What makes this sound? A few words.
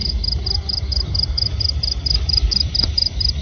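cricket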